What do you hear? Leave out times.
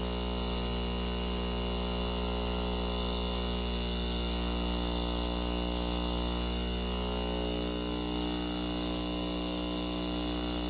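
Steady electrical hum and buzz, many steady tones sounding together at an even level throughout.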